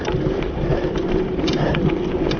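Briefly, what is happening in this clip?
Mountain bike rolling, from a concrete path onto a packed-dirt trail: steady tyre and riding noise with scattered sharp clicks and rattles from the bike.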